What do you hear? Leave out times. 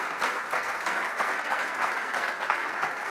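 Audience applauding.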